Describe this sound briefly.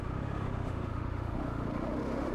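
2022 Yamaha YZ450F's single-cylinder four-stroke engine under way.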